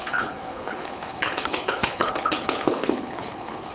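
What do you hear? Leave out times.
Pet parrot making rapid clicking and tapping sounds in two quick runs, mixed with a few short soft chirps.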